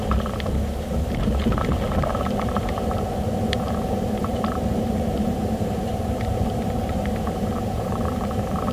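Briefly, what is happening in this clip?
Steady road and engine rumble of a moving car, heard from inside the cabin through a dashcam's microphone, with a faint whine that drifts slowly in pitch and scattered faint clicks.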